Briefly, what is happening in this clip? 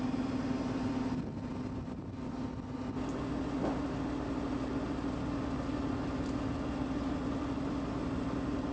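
A fishing boat's engine running steadily at idle, a constant low drone.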